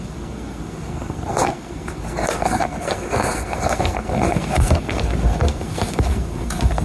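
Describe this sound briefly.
Cardboard box of cornstarch being handled and dug into by hand.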